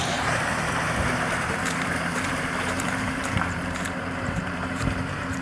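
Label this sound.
tractor engine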